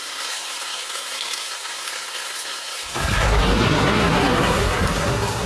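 Rain and thunder: a steady hiss of rain, then a loud low rumble of thunder breaking in about two and a half seconds in.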